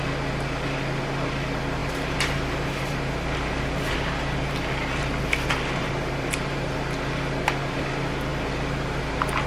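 Steady mechanical hum under an even rushing noise, with a few faint clicks.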